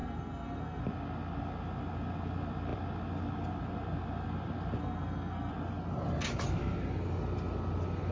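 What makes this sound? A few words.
air conditioner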